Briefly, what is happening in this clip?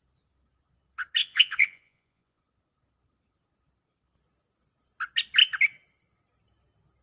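Stripe-throated bulbul singing.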